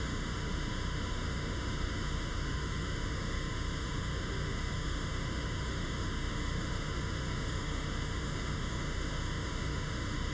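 Steady electrical mains hum and hiss in the sound system, with a thin, unchanging high tone; nothing else sounds.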